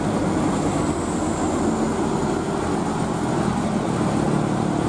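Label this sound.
truck engine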